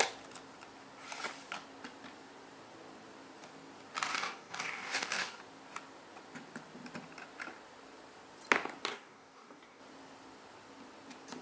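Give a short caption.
Unboxing handling noise: a cardboard box and a thin plastic packaging tray being handled and small plastic stacking cups taken out, giving scattered sharp clicks and short rustles.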